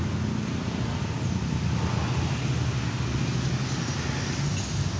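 Steady rumble of road traffic, cars and motorbikes passing, with no single vehicle standing out.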